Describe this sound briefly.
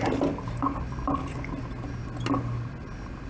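Stale gasoline trickling and dripping from a small engine's carburetor into a plastic jug, drained because the old fuel is bad.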